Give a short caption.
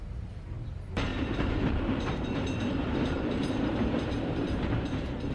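Light rail tram passing close by on the street.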